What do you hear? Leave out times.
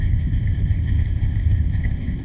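Old pickup truck's engine idling steadily with a low rumble.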